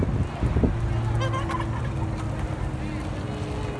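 Skateboard wheels rolling on asphalt, a steady low rumble with a faint hum over it. A brief high chirping call sounds about one and a half seconds in.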